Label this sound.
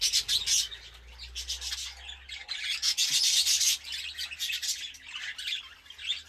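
budgie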